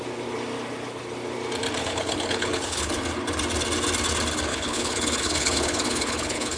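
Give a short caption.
Wood lathe running while a gouge roughs a rectangular mallet-shaft blank down to round: steady motor hum under the noise of the tool cutting the spinning wood.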